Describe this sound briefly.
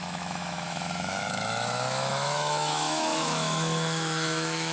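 Engine and propeller of a 4-metre radio-controlled An-2 biplane model flying overhead: a steady pitched engine note that sweeps in pitch as the plane passes.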